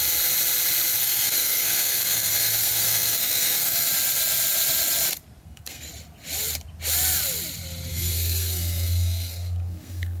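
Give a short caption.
Handheld drill with a very small bit boring a hole into an aerated concrete (AAC) block.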